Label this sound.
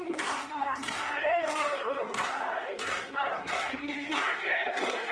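crowd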